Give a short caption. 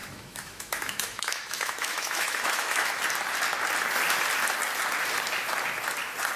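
Audience applauding.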